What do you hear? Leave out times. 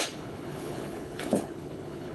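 Plastic lid being pried off a tub of dates: a few separate sharp plastic clicks.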